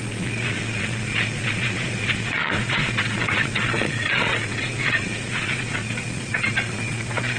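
Light, irregular taps and knocks at a house's window, loudest about two and a half seconds in, over a faint steady high tone.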